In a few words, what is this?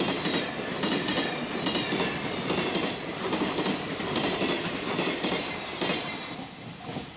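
freight train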